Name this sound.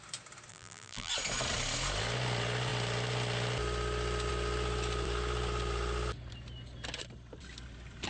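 generator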